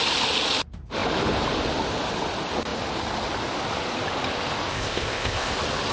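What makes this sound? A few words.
stream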